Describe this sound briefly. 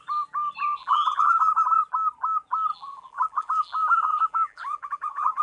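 Zebra dove cooing.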